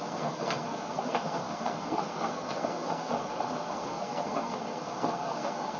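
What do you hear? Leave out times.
Hoover VisionDynamic front-loading washing machine on its rinse.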